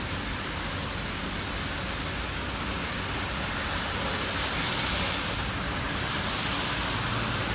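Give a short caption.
Steady hiss of rain, with cars driving past on the wet road and a low engine rumble beneath it.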